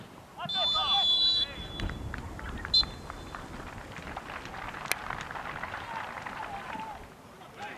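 Referee's whistle blowing for half time: a long blast about a second in and a short one at about three seconds, with players shouting on the pitch. Scattered clapping from a small crowd follows.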